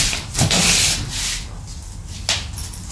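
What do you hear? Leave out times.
A small Yorkie-Pomeranian dog and a person in flip-flops scuffling about on a hardwood floor in play: scattered light taps and knocks.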